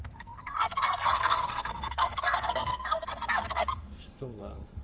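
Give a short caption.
Wild turkeys gobbling in two long rattling bouts.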